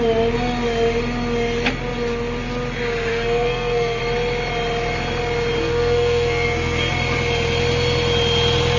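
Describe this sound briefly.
JCB 3DX backhoe loader working its digging arm: the diesel engine and hydraulics running under load with a steady whine.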